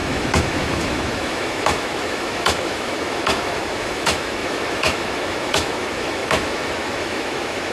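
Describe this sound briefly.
A blade chopping through brush and branches.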